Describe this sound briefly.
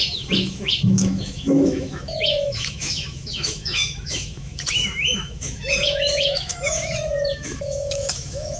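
Bird chirps and twittering in bursts.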